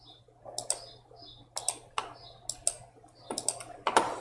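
Computer mouse clicking, a series of sharp clicks, many in quick pairs of press and release, about one or two a second, with a few louder clicks near the end.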